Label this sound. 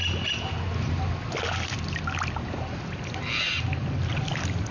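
bird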